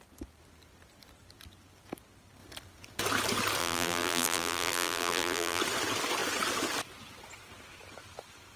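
Small woodland stream trickling, a steady rush of running water that cuts in suddenly about three seconds in and cuts off just as suddenly about four seconds later. A few faint ticks before it, otherwise near quiet.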